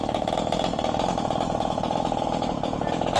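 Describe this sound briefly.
Yamamax MS 5800 two-stroke chainsaw cutting into the trunk of a large durian tree at full throttle, its pitch rising and falling as the chain bites.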